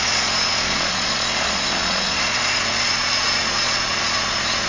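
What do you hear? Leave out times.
Corded reciprocating saw running steadily as its blade cuts through an old iron pipe.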